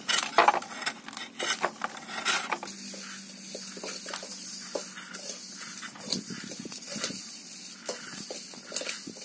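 A knife scraping and chopping a block of jaggery into thin shavings on a wooden board, with sharp, loud strokes in the first few seconds, then softer strokes and light clicks. A faint steady hum runs underneath.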